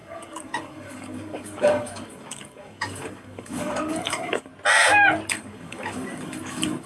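A short, loud bird call about four and a half seconds in, over faint scattered clicks and a low steady hum.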